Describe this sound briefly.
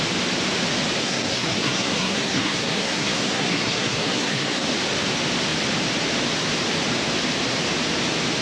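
An 82-foot waterfall plunging into a rock-walled pool.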